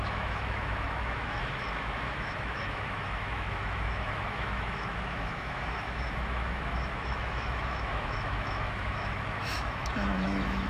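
Steady low hum and hiss inside a parked car, with faint, short, high chirps repeating through it, often in pairs. A single click comes about nine and a half seconds in, followed by a brief low voiced sound.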